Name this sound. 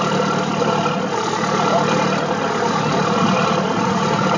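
engine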